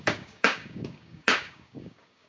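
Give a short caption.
Dry firewood logs and branches knocking and clattering as they are picked up, broken and tossed onto a pile.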